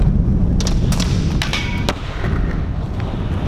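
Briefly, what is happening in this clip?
Skateboard dropping in and rolling on the smooth concrete of an indoor skatepark.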